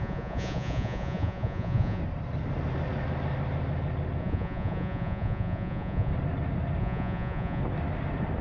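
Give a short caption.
Peterbilt semi truck's diesel engine running steadily at low speed as the tractor-trailer creeps through a tight gap between parked trailers.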